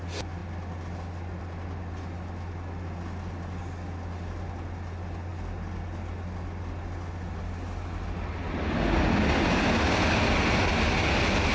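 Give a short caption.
A low steady hum.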